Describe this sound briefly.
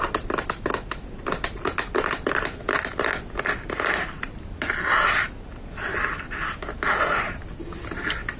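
Close-miked fingertips tapping and scratching a small handheld object as an ASMR trigger. Quick light taps come first.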